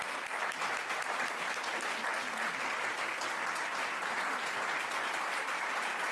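Audience applauding: many people clapping together, steady throughout.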